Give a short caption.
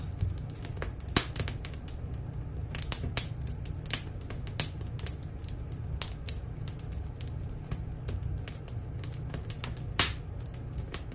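A dachshund barking in three short bouts of several quick barks each.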